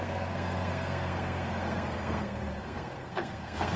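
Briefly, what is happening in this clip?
Sonalika DI 50 tractor's diesel engine working the hydraulic lift to tip a loaded sand trolley.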